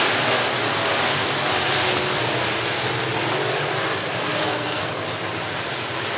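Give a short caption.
A pack of IMCA Sport Mod dirt-track race cars with V8 engines running hard around the oval on a green-flag restart.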